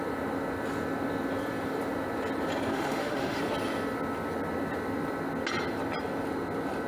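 A steady mechanical drone with a hum and a thin high whine, like a machine running, with one sharp metallic click about five and a half seconds in.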